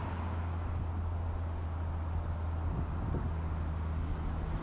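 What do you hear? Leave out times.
Class 8 semi-truck's diesel engine running with a steady low drone as the rig passes, pulling a set of curtainside B-train trailers.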